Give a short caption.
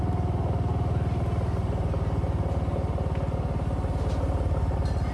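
Small motor scooter engine running close by at low speed, a steady low hum.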